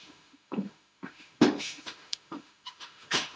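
A person coughing in short bursts and clearing the throat, several times, faint and away from the microphone.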